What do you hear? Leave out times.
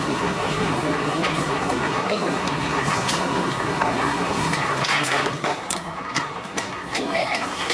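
Heavy metalworking machine running with a loud steady drone and rattle, broken by a few sharp clanks.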